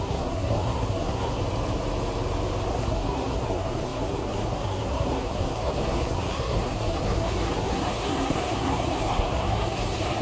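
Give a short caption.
Heavy diesel machinery running steadily: a Case IH Austoft 4000 sugarcane harvester's Cummins six-cylinder engine working alongside a New Holland 3600 tractor that hauls the cane trolley.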